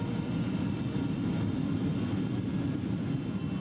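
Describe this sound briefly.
Cabin noise inside a Boeing 777-300ER landing.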